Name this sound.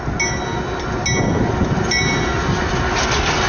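freight train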